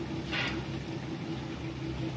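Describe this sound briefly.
Wet flour batter dripping and squishing as hands dip a bread patty into a steel bowl and lift it out.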